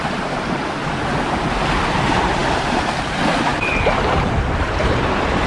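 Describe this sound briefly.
Gulf surf washing in the shallows, a steady rush of water, with wind buffeting the microphone as a low rumble.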